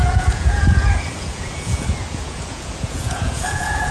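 A rooster crowing faintly, with wind rumbling on the microphone during the first second.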